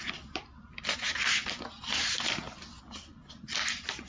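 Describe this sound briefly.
Paper rustling and crinkling in short irregular bursts, a sheet being handled while a drill colour list is searched.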